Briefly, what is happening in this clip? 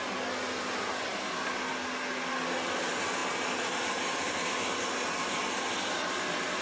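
Handheld hair dryer running steadily while blow-drying hair: an even rush of air with a steady hum underneath.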